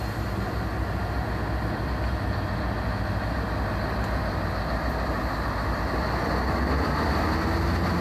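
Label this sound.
track machine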